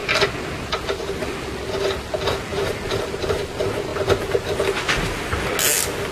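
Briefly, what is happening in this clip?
Tightening the bolt and washer of a Citroën DS rear engine mount.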